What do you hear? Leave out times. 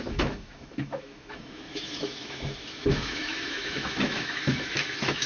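A few light knocks.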